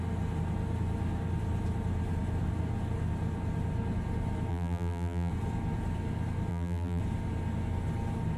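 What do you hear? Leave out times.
JR Miyajima passenger ferry's engines running steadily under way, heard from the deck: a constant deep hum with faint steady higher tones over it.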